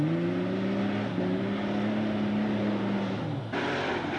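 Motor vehicle engine running at fairly steady revs, its pitch shifting a couple of times and sliding down just before a sudden change to a noisier mix about three and a half seconds in.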